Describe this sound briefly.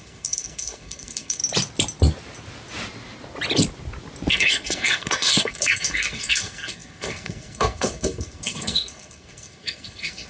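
Small puppy playing with a toy: scattered knocks and scuffles.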